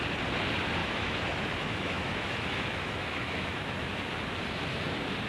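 Steady rush of open sea and wind: water surging along a warship's hull as its bow drives through the waves.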